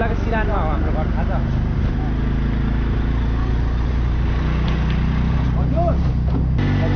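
A motor vehicle's engine running with a steady hum, with voices talking over it; the engine note shifts abruptly near the end.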